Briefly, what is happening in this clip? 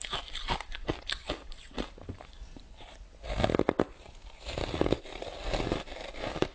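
Close crunching and chewing of frozen ice chunks coated in matcha powder, a dense run of crackling crunches as the ice is bitten and ground between the teeth.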